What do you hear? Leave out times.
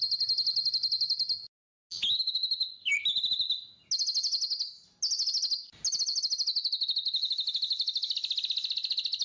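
Songbird singing loud, very fast high-pitched trills, cut off abruptly a few times by short silences.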